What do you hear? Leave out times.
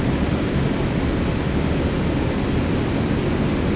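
Steady low rumble inside a city bus, its engine idling while the bus waits in traffic.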